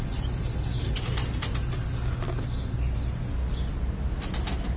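Caged domestic canaries: a few faint short chirps, plus scattered clicks and brief flutters of birds moving about the wire cages, over a low steady rumble.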